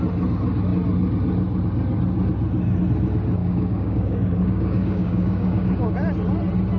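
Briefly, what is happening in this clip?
Chevrolet Chevelle's engine idling steadily at a low, even pitch, close by, with voices in the background.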